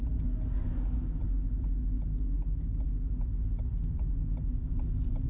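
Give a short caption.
Steady low rumble of a car being driven, engine and tyre noise heard from inside the cabin.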